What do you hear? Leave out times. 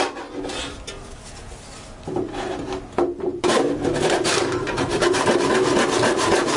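Hand saw cutting through a 2x4, back-and-forth strokes of the blade in the wood.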